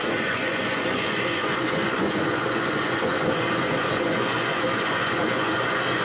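Vertical metal-cutting bandsaw running and cutting through metal bar stock, a steady, even sawing noise with a faint steady hum under it.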